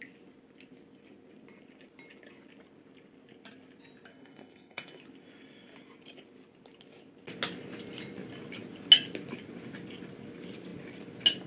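Eating utensils tapping against bowls: a wooden spoon scooping from a ceramic rice bowl. Faint small clicks at first, then three sharper clinks in the second half.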